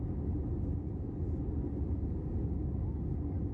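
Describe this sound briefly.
Airbus A321 in flight, heard from inside the cabin: a steady low roar of jet engines and rushing air that holds an even level throughout.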